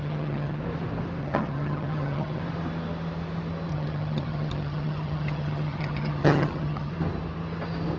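Hammer knocking on the steel armour wires of an armoured power cable while a cable gland is fitted: a few light knocks, then one sharp, louder strike about six seconds in. A steady low hum runs underneath.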